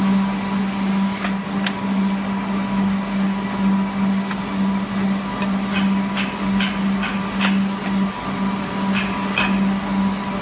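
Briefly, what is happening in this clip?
Woodworking machines running.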